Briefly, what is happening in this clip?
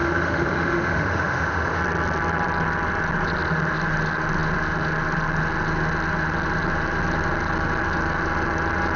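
Motorcycle engine running at a steady cruise, heard from the bike itself.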